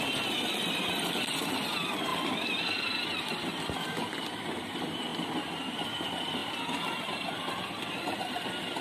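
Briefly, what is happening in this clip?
Electric ride-on toy jeeps driving over paving blocks.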